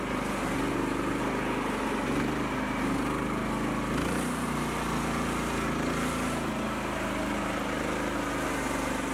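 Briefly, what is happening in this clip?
Small mini-tractor engine running steadily under load as the tractor drives through shallow floodwater, its wheels churning and splashing muddy water.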